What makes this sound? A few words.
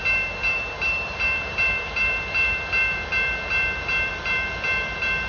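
crossing bell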